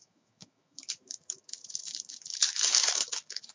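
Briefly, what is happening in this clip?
A foil trading-card pack wrapper torn open and crinkled by hand: a few faint ticks first.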